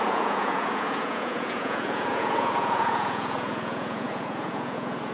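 Steady outdoor background noise: an even rushing hiss with no distinct events, easing slightly near the end.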